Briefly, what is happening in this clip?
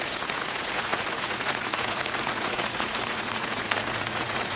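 Steady watery patter and sloshing as an Indian rhinoceros wallows and lies down in a shallow muddy pool.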